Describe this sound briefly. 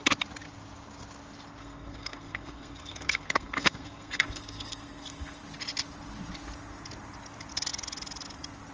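Irregular small clicks, taps and clinks of parts being handled and fitted: wooden strips, steel ball bearings on bolts and plastic spacers knocked together and set down on a plywood board. A faint steady hum runs beneath.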